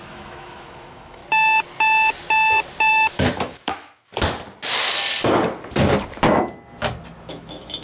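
Bedside alarm clock beeping, four even beeps at about two a second, followed by a quick run of sharp clicks, knocks and short rushing noises.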